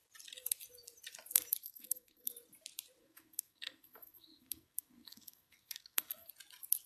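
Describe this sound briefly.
Small wild birds pecking and cracking seed at a feeder close to the microphone: irregular quick clicks and taps.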